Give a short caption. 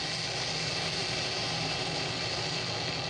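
Glass electric kettle heating water.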